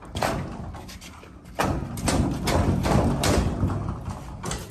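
Footsteps on a concrete floor with irregular knocks and clatter, busiest from about two seconds in until near the end.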